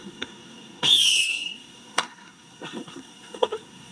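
A loud, short whistling squeal that falls in pitch, about a second in, followed a second later by a single sharp crack.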